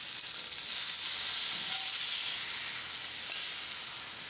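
Burger patty and its fat sizzling in a hot cast iron skillet as the patty is lifted out with a spatula. The sizzle swells about a second in and eases off toward the end.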